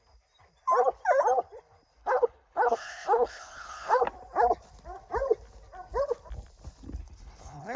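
Coonhounds barking treed at the base of a tree: a steady string of short barks, about one or two a second, the sign that the dogs have something up the tree. A rustle of brush and leaves comes in about two and a half seconds in.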